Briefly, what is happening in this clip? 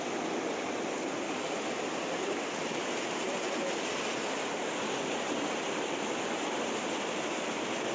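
Swollen, muddy river water rushing steadily over a rocky ledge in white-water rapids.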